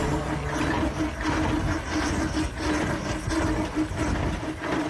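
Homebuilt small steam engine running as it pulls away, giving a steady, rhythmic chuffing of several beats a second.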